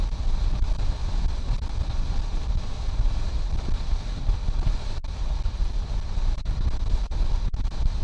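Wind buffeting the microphone of a Honda CB750 motorcycle riding at road speed: a loud, steady, deep rumble with a hiss over it, and the engine buried in it.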